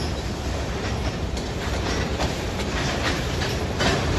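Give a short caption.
Freight train of covered hoppers, tank cars and boxcars rolling past: a steady rumble with the clack of wheels over rail joints.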